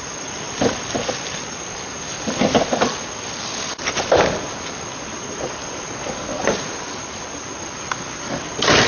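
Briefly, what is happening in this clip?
Cut bamboo stalks and their leaves rustling and crackling as they are dragged through undergrowth.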